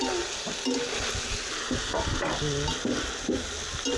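Chopped onion, carrot and garlic frying with meat in a pot, a steady sizzle, while a spoon stirs and scrapes against the pot several times.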